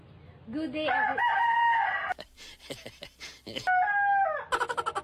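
Rooster crowing: one long call of about a second and a half that rises, holds and falls, then a shorter falling call about three seconds later. A few sharp clicks fall between the two calls.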